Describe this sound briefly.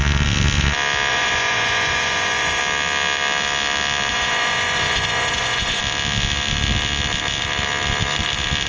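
AC TIG welding arc on 1/8-inch aluminium from a YesWelder TIG 250P, buzzing steadily at about 125 to 135 amps while filler rod is fed into the puddle.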